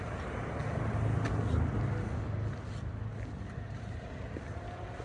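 A car passing on the road: engine and tyre noise swelling to its loudest about one and a half seconds in, then fading.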